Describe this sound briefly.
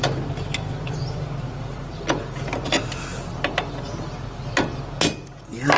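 Scattered metal clicks and clinks from hand tools and drum-brake shoe hardware as the last brake spring is worked into place.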